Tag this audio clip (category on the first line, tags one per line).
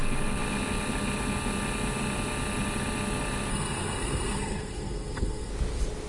Sound effects > Objects / House appliances
fast
deck
rewind
play
noises
cassette
mechanical
forward